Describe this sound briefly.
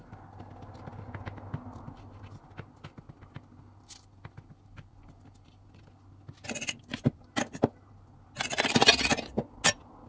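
Hands working pastry dough on a plastic cutting board.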